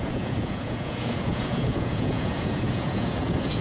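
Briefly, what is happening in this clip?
Freight train of flatcars carrying wind turbine blades rolling past: a steady loud rumble and clatter of steel wheels on the rails.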